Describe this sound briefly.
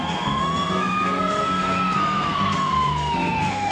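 Police car sirens.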